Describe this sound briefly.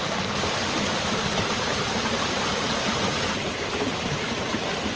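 Shallow mountain stream running over rocks, a steady rush of water.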